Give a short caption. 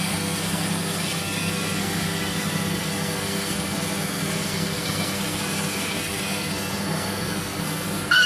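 CNC router spindle running steadily as it mills the foam core of a fibreglass composite panel down to the glass skin in a clean-up pass, a constant machine hum.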